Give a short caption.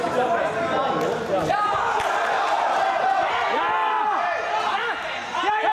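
Several people shouting nearly without a break in a large hall.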